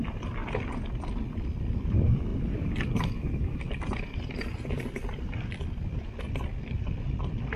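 Mountain bike rolling down a rough trail: a steady rumble of tyres and wind on the microphone, with irregular clicks and rattles of the bike over stones and roots.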